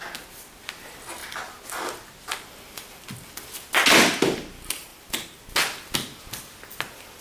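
A large sheet of paper taped to a wall rustling and slapping as a paint-covered body is thrown against it, loudest about four seconds in. Scattered light knocks and scuffs come from bare feet on the floor and the body brushing the paper.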